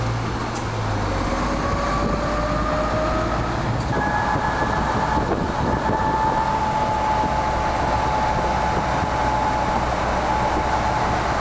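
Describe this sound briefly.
MAN TGX 18.470 truck's six-cylinder diesel engine running under way, a steady low rumble with road noise.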